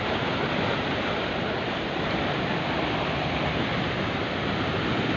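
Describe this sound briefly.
Swollen waterfall in flood, its muddy water rushing and churning in a loud, steady wash of noise.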